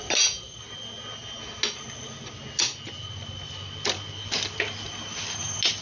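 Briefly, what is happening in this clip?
Metal engine parts clicking and knocking as they are handled in the open crankcase of a Honda Supra Fit motorcycle engine: about seven sharp clicks, irregularly spaced.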